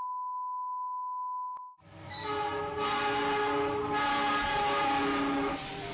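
A steady 1 kHz test tone with the colour bars, cutting off after about two seconds. Then a diesel locomotive passes close with its horn held, a chord of several steady notes over the rumble of the engine and wheels.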